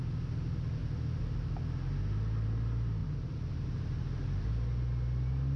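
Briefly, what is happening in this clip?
A 4x4 Jeep's engine running steadily with a low rumble, its note rising and falling several times as the throttle changes.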